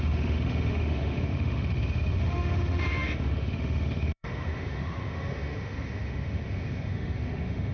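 Steady running noise of a moving vehicle with a short horn toot about two and a half seconds in; the sound cuts out for an instant just past the middle, then the same rumble carries on.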